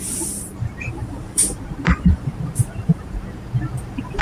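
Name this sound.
clicks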